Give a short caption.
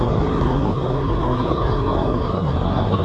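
Small speedboat's engine running at speed, a steady loud hum under a continuous rush of wind and water spray.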